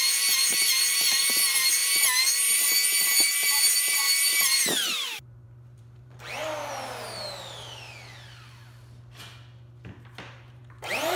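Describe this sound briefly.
Handheld electric planer spinning up with a rising whine.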